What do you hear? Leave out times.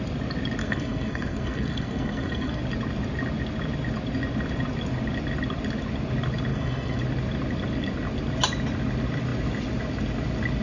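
Brewed coffee dripping from a paper-filter pour-over dripper into a glass server while the coffee bed blooms between pours, over a steady low room hum.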